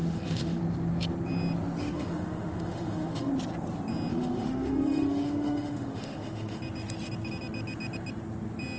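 Handheld metal-detecting pinpointer beeping in quick repeated bursts of a high tone as it is probed around a dug hole, signalling a buried metal target, here an aluminium pull tab. A distant engine drone runs underneath, swelling about halfway through.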